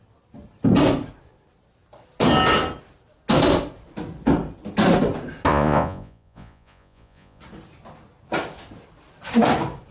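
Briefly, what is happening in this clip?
Hammer blows on wooden wall framing as a window opening is demolished.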